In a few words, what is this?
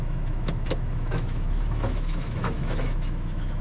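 off-road vehicle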